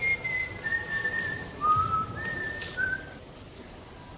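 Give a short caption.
A man whistling a short tune through pursed lips.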